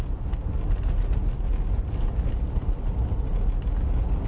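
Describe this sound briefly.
Car cabin noise while driving slowly: a steady low engine and road rumble heard from inside the car.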